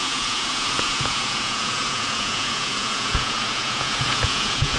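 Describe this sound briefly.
Steady hiss of air movers blowing heated air through the room during a bed bug heat treatment, with a few faint low knocks.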